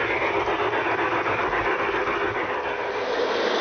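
G-scale model trains running on track: a steady rush and clatter of wheels on rail, heard from a car riding in the train, growing louder about three seconds in.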